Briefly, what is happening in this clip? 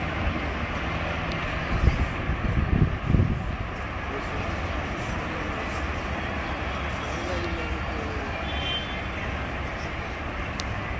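Steady hum of distant city road traffic heard from high above.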